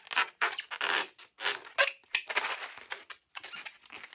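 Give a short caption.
Close-up crackling and squishing of fluffy slime and a rubber balloon being squeezed and worked by hand, in dense runs of clicks.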